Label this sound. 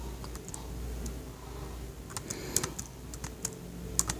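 computer keyboard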